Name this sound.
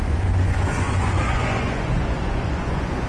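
car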